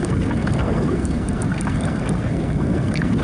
Vinišće, Kroatien - Vinišće - quay wall
Vinišće - quay wall. [I used an MD recorder with binaural microphones Soundman OKM II AVPOP A3]
Vinišće, Croatia, 16 August 2008